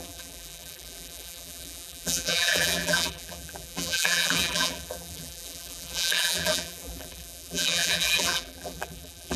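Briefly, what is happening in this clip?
A slotted steel spoon stirring fried potato sticks and spices through hot oil in a stainless steel pot: about eight short scraping, sizzling strokes.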